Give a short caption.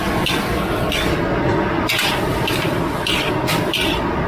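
Metal spatula scraping and clanking irregularly against a large aluminium wok while a broccoli, shrimp and pork stir-fry is tossed, over a steady frying hiss.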